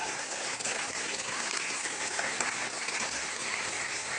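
An audience of guests applauding, a steady round of clapping.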